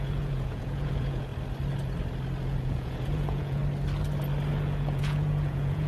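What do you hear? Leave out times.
A 4x4's engine droning steadily while driving on a gravel road, with road and tyre noise and a few sharp clicks and knocks.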